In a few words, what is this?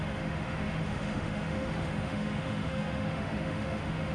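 fire truck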